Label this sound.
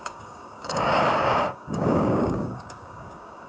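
breathing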